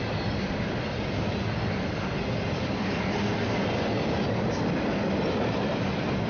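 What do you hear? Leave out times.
Intermodal freight train's loaded well cars rolling past at close range: a steady noise of steel wheels on the rails with a few faint clacks.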